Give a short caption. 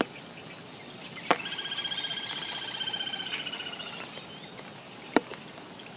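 Spring rain at a forest pond: scattered drops land as sharp taps, while birds sing in short phrases in the background.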